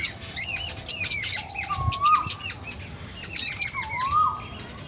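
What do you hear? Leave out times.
Birds calling.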